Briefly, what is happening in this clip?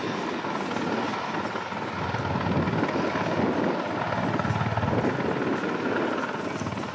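AH-64 Apache attack helicopter flying low.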